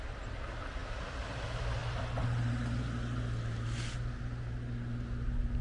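A motor vehicle's engine hums steadily and grows a little louder about two seconds in, over a steady outdoor hiss.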